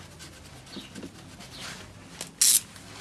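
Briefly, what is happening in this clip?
Hands working on a dirt bike during assembly: scattered light clicks and rubbing of metal parts and tools.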